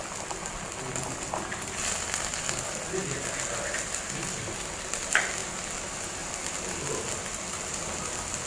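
Seasoned water boiling in a wok with a raw egg poaching in it: a steady bubbling hiss, with a single sharp tap about five seconds in.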